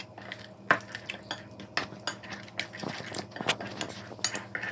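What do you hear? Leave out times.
A metal spoon stirring a thick, wet spice paste in a ceramic bowl, with irregular clinks and scrapes against the bowl.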